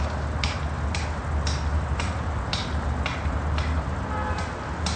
Weststation, Molenbeek-Saint-Jean/Sint-Jans-Molenbeek, Belgien - Wasteland Weststation
A sunny saturday afternoon: working sounds, crickets and birds near the rail tracks. Traffic in the distance.